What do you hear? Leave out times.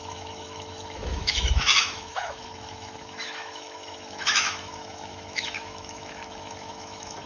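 Thin stream of water from a bird bath's small faucet trickling steadily into the plastic basin, over a steady hum.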